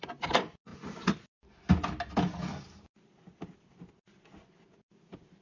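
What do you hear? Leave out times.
Close-up handling sounds of household organizing: short knocks and clicks of clear plastic bins and drawers, rustling of sponges and packaging, and scissors snipping through a scrub pad.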